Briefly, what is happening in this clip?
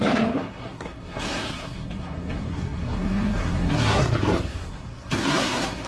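Wet concrete being mixed and poured.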